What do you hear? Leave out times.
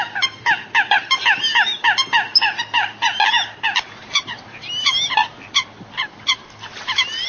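Eurasian coots calling: fast runs of short, sharp, honking calls, several overlapping, some sweeping upward in pitch. These are the calls of rival, competing coots, used as a trapping lure.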